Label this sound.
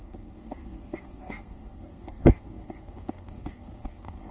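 brush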